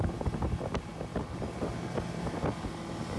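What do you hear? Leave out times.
Motorboat engine running steadily at towing speed, a continuous hum with several held tones, with wind buffeting the microphone.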